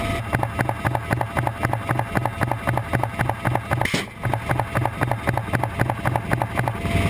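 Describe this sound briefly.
Steady rotor and turbine noise inside the UH-1Y Venom's cabin, with a steady whine.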